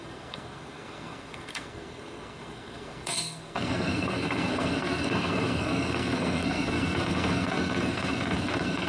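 A few sharp clicks of metal parts being handled, then a drill press runs steadily for about six seconds, drilling a hole through an aluminum bar, and stops abruptly near the end.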